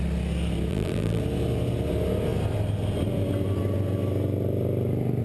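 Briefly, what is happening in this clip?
A procession of motorcycles riding past one after another, several engines overlapping, their notes rising and falling as each bike accelerates and goes by.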